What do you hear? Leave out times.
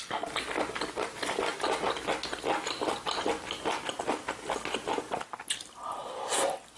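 Close-miked chewing and biting of braised kimchi stew with pork and rice, continuous mouth sounds, with a few sharp clicks of a spoon on the dishes.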